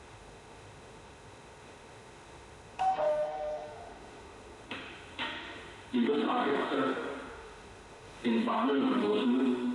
S-Bahn-Station-leisesRauschen-DongCorona-Durchsage
Empty city train station, in the middle comes an announcement about Corona measures, signaled by a ding-dong.
covid-19, loudspeaker, quiet, station, subway